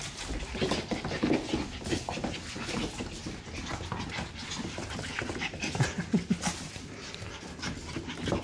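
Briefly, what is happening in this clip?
Eight-week-old F1B mini goldendoodle puppies panting and scuffling at play, their claws clicking and tapping on a hardwood floor. There are a few brief louder sounds.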